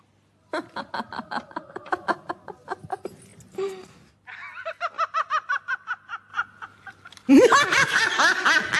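Someone giggling in quick repeated bursts, in two runs, then a much louder yell about seven and a half seconds in that stops abruptly.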